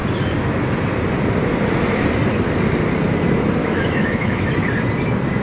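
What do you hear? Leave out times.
Steady low rumble of street traffic, with faint short bird chirps scattered through it.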